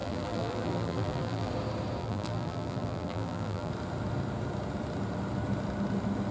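A steady low engine hum, as of an engine idling, with a couple of faint ticks.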